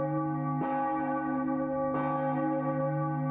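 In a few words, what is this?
church bell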